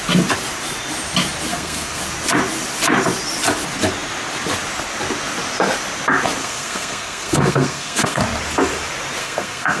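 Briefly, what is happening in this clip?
Irregular knocks and slaps of hand food preparation on wooden boards.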